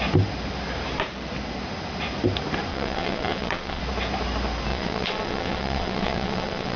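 A handful of short, sharp taps and clicks, about five spaced a second or so apart, as a Samsung Galaxy Y smartphone is held in the hand and its touchscreen tapped, over steady background noise; the first tap has a dull thump to it.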